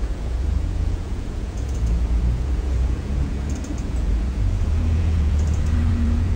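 Computer mouse clicks: three quick clusters of double-clicks about two seconds apart, over a low steady rumble.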